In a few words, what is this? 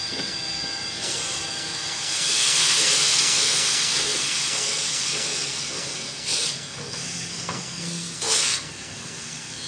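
steam locomotive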